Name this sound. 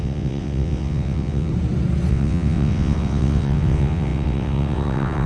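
diesel generator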